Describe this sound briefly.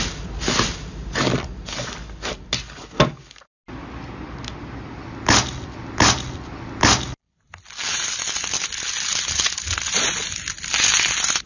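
Hands working slime.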